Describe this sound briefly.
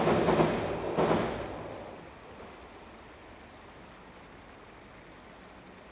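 An Odakyu electric commuter train runs past. It builds up.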